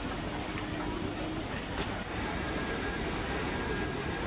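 Steam locomotive at work: a steady rush of steam and exhaust noise. About two seconds in the sound changes abruptly to a second steam locomotive, a class 78 tank engine, with steam hissing.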